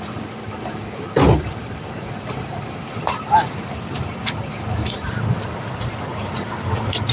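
A single sharp thump about one and a half seconds in, then a few faint clicks over quiet outdoor background.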